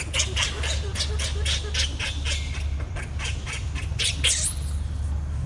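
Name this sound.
animal calls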